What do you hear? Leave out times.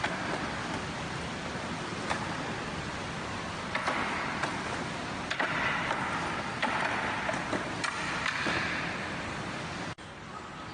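Forearms and hands striking the wooden arms and trunk of a Wing Chun wooden dummy.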